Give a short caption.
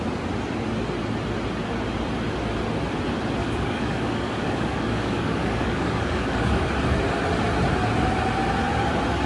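JR Musashino Line electric commuter train pulling out of an underground platform, its motors whining higher as it picks up speed over a steady rumble.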